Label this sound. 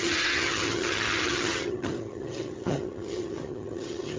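flour rubbing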